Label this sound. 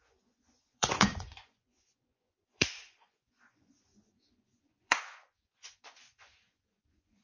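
knock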